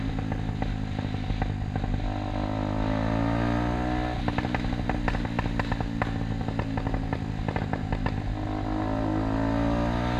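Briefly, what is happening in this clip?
Yamaha YZF-R125's single-cylinder four-stroke engine breathing through a LeoVince full exhaust system, revving up and falling back several times as the bike accelerates through the gears. Each time the throttle closes, the exhaust pops and crackles on the overrun.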